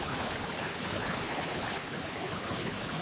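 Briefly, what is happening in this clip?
WashTec SoftCare² Pro FlexStream roof dryer blowing air over a wet car in a rollover car wash: a steady, loud rush of air from its blowers.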